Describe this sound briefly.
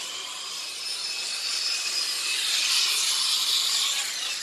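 Motors of radio-controlled model race trucks and cars lapping a track: a steady high-pitched whine that rises and falls as they accelerate and brake.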